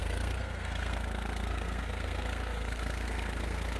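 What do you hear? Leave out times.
IMT 539 tractor's three-cylinder diesel engine running steadily while pulling a mouldboard plough through the soil.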